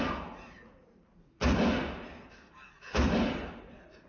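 Stage pistol firing blanks: three sharp shots about a second and a half apart, each ringing out in the theatre's reverberation.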